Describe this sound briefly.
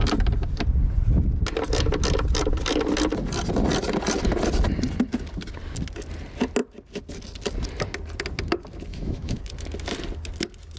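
Metal socket tools clinking and scraping irregularly: a socket on an extension is fitted to and turned on 10 mm cover screws in an engine bay, with hoses being handled around it.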